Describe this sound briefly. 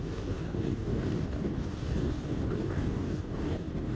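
Wind buffeting the microphone of a camera on a moving motorcycle, a steady low rumble with the bike's road noise underneath.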